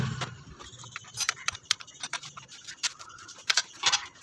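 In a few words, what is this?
hand tool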